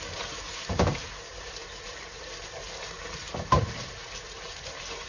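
Onions and ginger-garlic paste sizzling steadily in butter while being sautéed, stirred with a wooden spoon that knocks against the pot twice, about half a second in and about three and a half seconds in.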